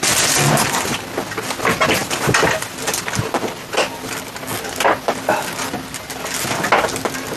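Irregular plastic clicks and knocks as parts of a split air conditioner's indoor unit are handled and fitted back into place, with a short scrape about half a second in.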